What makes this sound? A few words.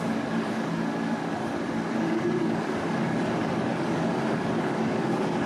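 subway train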